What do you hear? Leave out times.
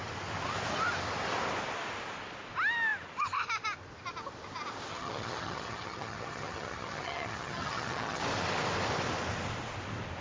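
Small waves breaking and washing up over a sand-and-shingle shore, the surf swelling and ebbing in slow surges.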